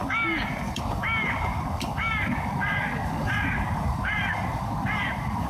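An animal calling in a steady series of short, high calls, about three every two seconds.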